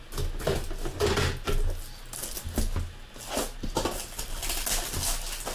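Handling a cellophane-wrapped pack of Ultra Pro plastic toploaders: a few knocks and taps, the loudest right at the start, then crinkling of the plastic wrapper from about halfway on.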